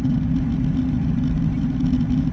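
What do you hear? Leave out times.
Airbus A330-200 at takeoff heard from inside the cabin.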